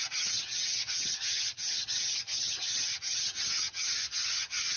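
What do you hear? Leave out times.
Sandpaper rubbed by hand over the concrete wall of a basin in quick, rhythmic back-and-forth strokes.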